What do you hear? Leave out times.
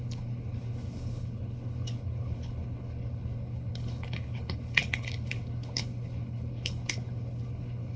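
Close-up eating sounds of someone eating rice and large prawns by hand: chewing, with scattered small clicks and crunches from handling the food and shells, over a steady low hum.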